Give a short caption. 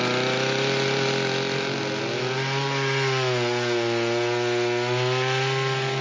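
Large two-stroke chainsaw crosscutting a spruce log.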